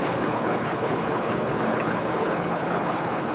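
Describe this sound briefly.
Leblond 31-by-108 engine lathe running under power with a steady mechanical noise and a faint low hum, its carriage traversing along the bed on the leadscrew with the half nut engaged.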